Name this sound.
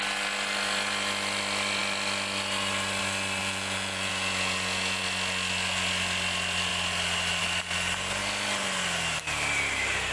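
scooter engine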